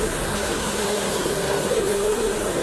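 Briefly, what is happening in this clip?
Olivetti CNC horizontal boring mill running.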